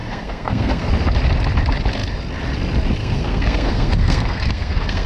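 Wind buffeting an action camera's microphone during a mountain-bike descent, a steady low rumble. Tyres crunch over the rocky trail and the bike rattles, making frequent small clicks and knocks.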